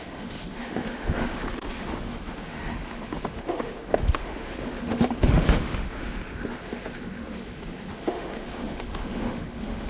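Specialized Stumpjumper mountain bike rolling along a dirt trail: a steady rumble of tyres on the ground, with the bike rattling and knocking over bumps, loudest about four and five and a half seconds in.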